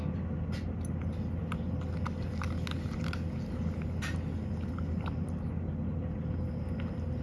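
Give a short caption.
A cat crunching the last pieces of dry kibble and nosing and licking a ceramic bowl.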